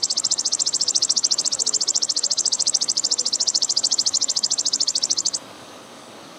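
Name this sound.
grasshopper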